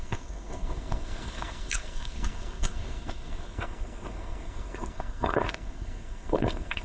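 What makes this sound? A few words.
chewing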